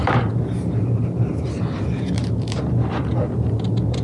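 A picture book's page being turned by hand: a quick paper swish about a quarter second in, then soft rustling and a few light ticks as the page is laid flat.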